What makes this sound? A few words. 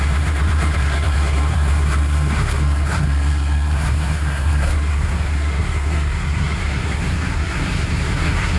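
tractor engine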